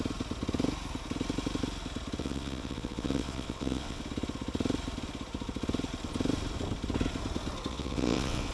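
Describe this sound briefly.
Dirt bike engine running at low revs on a rough downhill trail.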